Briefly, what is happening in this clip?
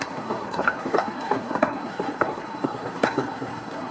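A spatula stirring and scraping against the inside of a stainless steel saucepan of warabi-starch and water mixture heating on an induction cooktop, with irregular clicks and knocks over a steady hum.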